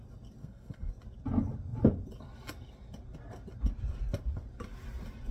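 Small wire whisk stirring a dry spice rub in a ceramic bowl: soft scraping with small clicks of the wires against the bowl, and one short louder sound about one and a half seconds in.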